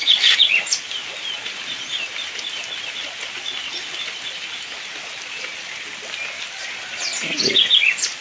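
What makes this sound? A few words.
rain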